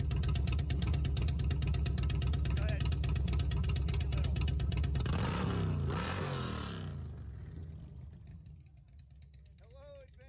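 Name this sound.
motorcycle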